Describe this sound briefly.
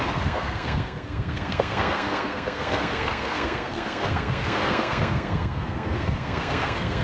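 Wind buffeting the microphone over rushing water and splashing, with a watercraft motor running underneath, steady throughout.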